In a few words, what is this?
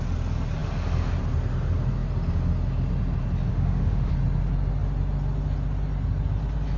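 vehicle engine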